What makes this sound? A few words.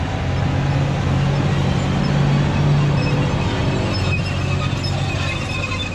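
tractor engine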